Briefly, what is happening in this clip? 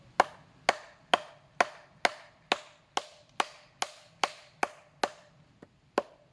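Wooden mallet striking the top of a hazel peg, driving it into an augered hole in a log as a seat leg.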